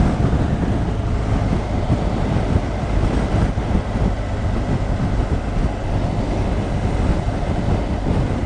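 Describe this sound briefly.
Riding noise from a 2016 BMW R1200 GS Adventure under way: the boxer-twin engine and a heavy rush of wind and road rumble.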